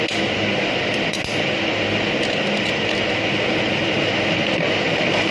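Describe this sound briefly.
Scattered light clicks and clinks of small hand tools, tweezers and multimeter probes, handled against a phone circuit board and workbench.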